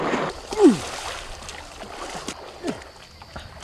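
Water splashing and sloshing around a stand-up paddleboard for the first half second. Then a voice cries out with a pitch that falls sharply, loudest about a second in, and a weaker falling cry comes near three seconds.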